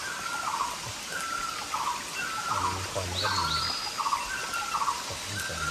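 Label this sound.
animal call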